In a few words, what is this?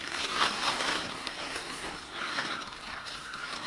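leaves and tarp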